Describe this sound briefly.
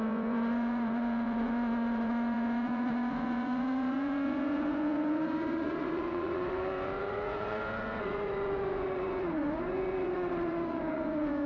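2012 Yamaha R6's inline-four engine running at high revs on track, heard from onboard.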